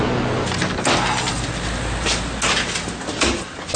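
Steady traffic rumble for about the first second. Then a run of sharp clicks and knocks, a key working a door lock and the door being opened.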